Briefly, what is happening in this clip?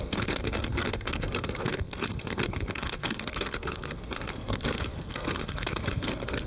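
A dog-drawn rig running over a snow-covered trail: a steady rumble of the tyre and rig on the snow, with rapid, irregular crackling and rattling throughout.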